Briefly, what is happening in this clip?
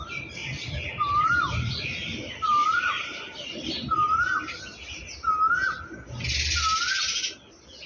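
Birds chirping.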